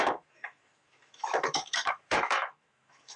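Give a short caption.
Irregular knocks and clatter of hard objects being handled or struck.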